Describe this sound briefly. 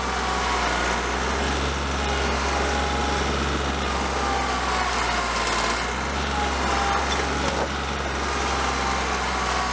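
Compact loader tractor's engine running under load as it pushes through deep snow.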